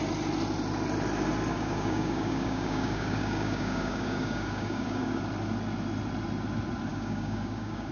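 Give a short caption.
Massey Ferguson 385 tractor's diesel engine running steadily under load as it pulls a cultivator through the soil, growing fainter as the tractor drives away.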